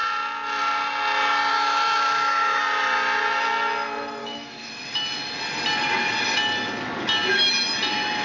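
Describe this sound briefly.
Train running on jointed track, heard from aboard.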